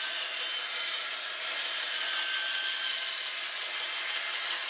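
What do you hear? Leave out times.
A 14-inch wood bandsaw cutting through an old scrap pallet board as a test cut, the blade running steadily through the wood with a few short drops in level.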